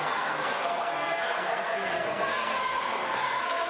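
A basketball dribbled on a hardwood gym floor under the steady noise of a crowd of spectators talking and calling out in a large hall.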